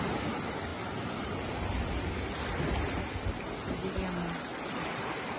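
Small Mediterranean waves breaking and washing up the sandy shore: a steady wash of surf, with a low rumble of wind on the microphone.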